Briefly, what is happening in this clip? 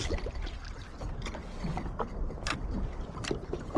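Water slapping and sloshing irregularly against the hull of a drifting Yamaha FXHO jet ski.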